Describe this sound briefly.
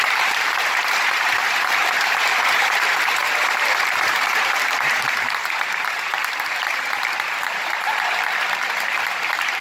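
Audience applauding steadily.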